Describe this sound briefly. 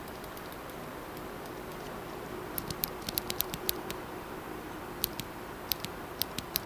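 Loose blue clicky mechanical keyboard switch clicked by hand.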